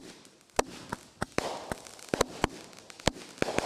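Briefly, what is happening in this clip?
Fireworks display: aerial shells bursting in a rapid, irregular string of sharp bangs, with stretches of hiss between them.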